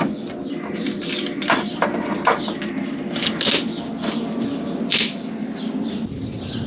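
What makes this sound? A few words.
hose clamp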